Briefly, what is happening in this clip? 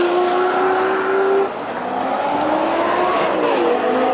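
Supercar engines, among them a Ferrari F50 and a Lamborghini Diablo, revving loudly and accelerating away one after another. The pitch climbs as each car pulls through a gear and falls back at each shift.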